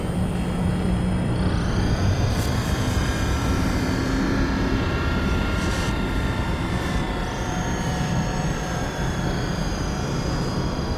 Sound effects > Other
Deep Space Resonance
A deep, low-frequency drone with sub-bass resonance, evoking the hum of a massive spaceship engine or the ominous presence of unknown cosmic forces. Perfect for sci-fi atmospheres, space exploration, or suspenseful futuristic settings. Effects recorded from the field. Recording gear-Tascam Portacapture x8 and Microphone - RØDE NTG5 Native Instruments Kontakt 8 REAPER DAW - audio processing
ambient, dark, drone, energy, sci-fi, spaceship, sub-bass, tension